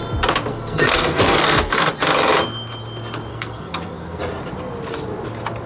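Cordless power driver with a socket on an extension backing out a headlight mounting bolt: a short burst, then a longer run with a brief break, stopping about two and a half seconds in.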